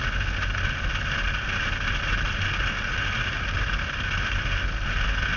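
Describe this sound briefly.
Motorcycle riding along a gravel road: steady engine and road noise with wind rumble on the microphone.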